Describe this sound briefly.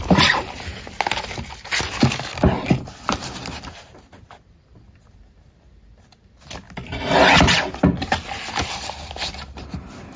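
Sheets of paper being handled and worked: rustling, rubbing and scraping in irregular bursts with pauses.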